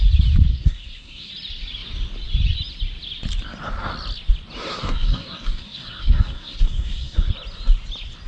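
Birds chirping steadily in the background, with irregular low thumps from someone walking across grass.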